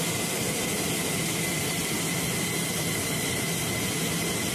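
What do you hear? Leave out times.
F-16 fighter jet engines running on the flight line.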